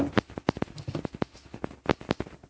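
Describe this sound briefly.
Metal teaspoon stirring coffee in a ceramic mug, clinking and tapping against the side in quick irregular clicks.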